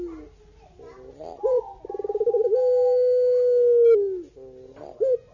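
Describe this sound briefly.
Barbary dove (puter pelung) cooing.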